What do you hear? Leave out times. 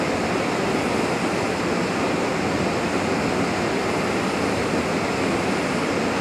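Steady, unchanging rushing noise of the fire test hall's exhaust ventilation.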